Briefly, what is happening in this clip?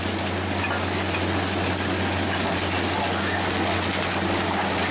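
Diesel engines of a slow-moving track-maintenance train (ballast regulator and track machine) running steadily with a low hum, over a constant hiss as the ballast is ploughed and swept.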